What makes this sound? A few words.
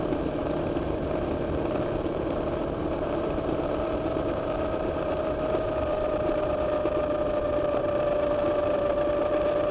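motorcycle engine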